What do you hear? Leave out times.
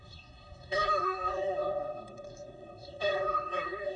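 A single church bell tolling.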